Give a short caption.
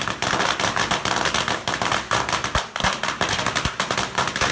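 Strings of firecrackers going off in a rapid, unbroken crackle of sharp bangs.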